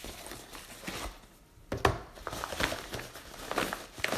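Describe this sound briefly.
Yellow padded mailer envelope crinkling and rustling in irregular bursts as it is opened by hand.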